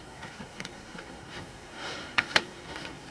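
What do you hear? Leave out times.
Pliers clicking and tapping against the pin and clevis of the handbrake cable at a Classic Mini's rear brake backplate as the pin is worked out: a scatter of small ticks.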